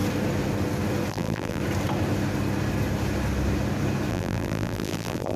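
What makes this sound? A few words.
hand tool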